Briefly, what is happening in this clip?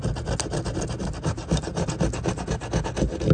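Brim and support material being rubbed, scraped and snapped off a black PLA 3D-printed part by hand.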